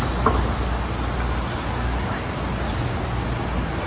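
Busy city street ambience: a steady low rumble of road traffic under a general street hiss.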